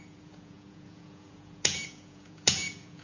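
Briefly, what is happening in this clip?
Aneng SZ303 multimeter's rotary selector switch clicking through its detents as the knob is turned, in single clicks and quick runs, with a couple of short faint beeps from the meter.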